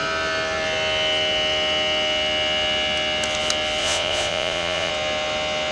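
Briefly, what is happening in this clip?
Airbus A320 cabin noise in the climb.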